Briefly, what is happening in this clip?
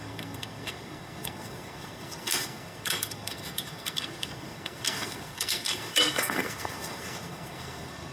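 Scattered light metallic clicks and scrapes of a pick tool and clutch plates as the steel plates and friction fibers are pried out of a Harley Sportster clutch basket.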